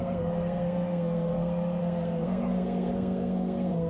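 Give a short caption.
FPV racing quadcopter's brushless motors and propellers whining, as picked up by the camera on the quad.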